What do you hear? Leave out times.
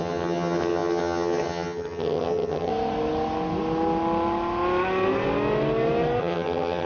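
Two cars launching from a standstill and accelerating hard.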